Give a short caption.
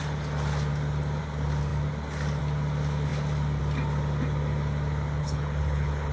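John Deere excavator's diesel engine running steadily while its bucket tears into a wood-frame house, with repeated cracking and crunching of splintering wood and falling debris.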